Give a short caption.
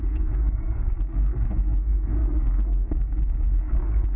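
Dog scooter rolling fast over a gravel road behind a running sled dog: a loud, steady rumble of the wheels on the gravel.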